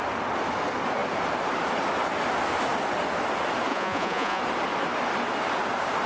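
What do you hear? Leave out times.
Steady roar of multi-lane freeway traffic.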